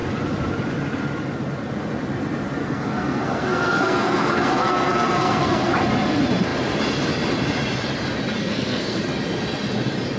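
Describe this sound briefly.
Canadian Pacific freight train of tank cars rolling past with steady wheel and rail clatter, heard from inside a car driving alongside.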